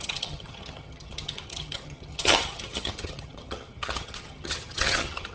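Plastic shredded-cheese bag crinkling and rustling as it is handled, in irregular short crackles, with one louder crackle about two and a half seconds in.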